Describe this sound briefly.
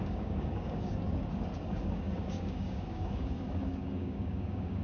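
Caterpillar 320D2 hydraulic excavator heard from inside its cab, its diesel engine running steadily under load with a faint whine that drifts slightly in pitch as the boom and bucket dig into soil.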